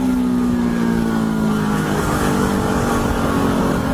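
KTM RC390's single-cylinder engine running at a gentle, steady cruise, its note easing slightly about halfway through, over a low rumble of wind noise.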